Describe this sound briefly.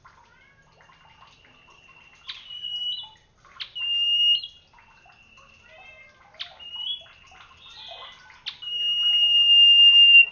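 Common iora singing.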